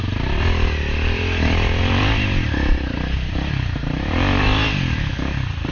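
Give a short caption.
Enduro dirt bike engine revving up and down under throttle as it is ridden over rough trail.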